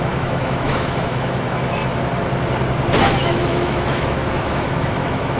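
Inside a 2009 NABI 40-SFW transit bus under way: its Caterpillar C13 diesel engine and the road give a steady low drone. A brief clatter comes about three seconds in.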